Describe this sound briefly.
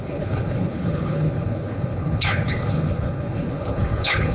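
Short, sharp animal calls coming in several scattered clusters over a steady low hum.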